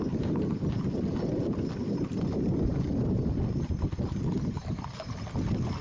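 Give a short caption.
Horses' hooves clip-clopping on a paved road as a team pulls a covered wagon past, over a steady low rumble.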